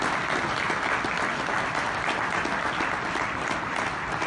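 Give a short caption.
Audience applauding. It starts suddenly, holds steady.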